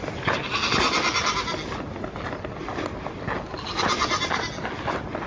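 Goats bleating off and on, with a person's footsteps through grass about twice a second.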